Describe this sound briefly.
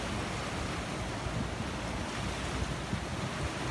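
Muddy floodwater rushing down a wadi in spate.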